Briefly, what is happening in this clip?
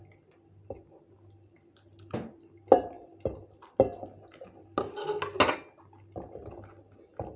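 Metal fork scraping and clinking against a ceramic plate in short, irregular strokes as food is gathered up and eaten.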